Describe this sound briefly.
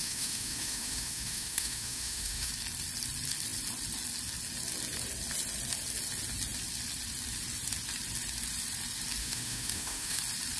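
Food sizzling on a Blackstone flat-top griddle: a steady frying hiss from halloumi, zucchini, bacon and tortellini cooking on the hot plate.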